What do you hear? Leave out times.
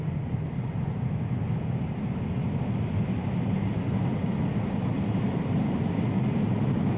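Freight train of loaded double-deck car-carrier wagons rolling past: a steady rumble of wheels on rail that grows louder, holds.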